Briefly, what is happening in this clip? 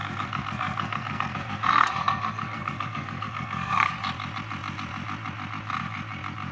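Kisan Kraft KK-IC-406D diesel power weeder running steadily while its tilling blades work the soil between crop rows to cut out weeds.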